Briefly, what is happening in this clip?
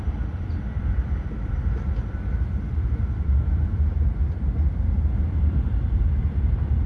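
Shinkansen train running at speed, heard from inside the passenger cabin: a steady deep rumble with a faint high whine above it.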